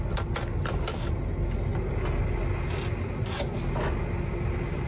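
John Deere 7820 tractor's diesel engine running under way, heard from inside the cab as a steady low rumble with a faint steady tone over it. A few sharp clicks come about half a second to a second in, and two more near the end.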